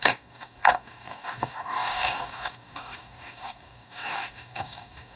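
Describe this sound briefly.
Handmade cardstock box and note cards being handled: scattered paper rustles and light taps as the box is opened and the cards are slid out.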